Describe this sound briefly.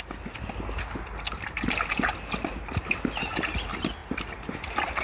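Oxford Sandy and Black pigs making a run of short, irregular clicks and knocks.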